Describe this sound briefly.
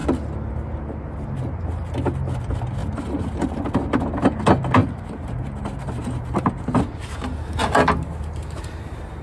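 Hand ratchet clicking inside a steel station-wagon tailgate. A few separate metal knocks come first.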